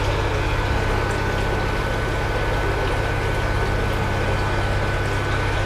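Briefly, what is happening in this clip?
Aquarium filter and water pump running steadily, water trickling and splashing in the tank, with a low steady hum underneath.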